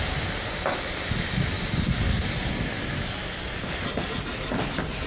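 Minced garlic, red pepper flakes and olive oil sizzling steadily in a stainless steel skillet just after a splash of vodka has gone in to finish the pan. A single light click about a second in.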